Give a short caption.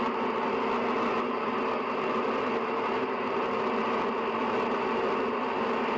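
Bathroom exhaust fan running continuously: a steady hum and rush of air with several steady tones, unchanging throughout.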